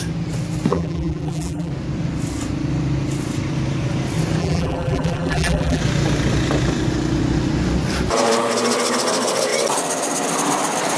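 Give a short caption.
A steady low, engine-like hum with a few light clicks of tools being handled at a bench vise.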